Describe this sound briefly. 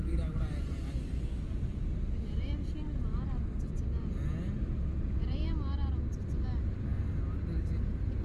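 Steady low rumble of a car driving on an asphalt road, heard from inside the cabin, with people's voices talking over it.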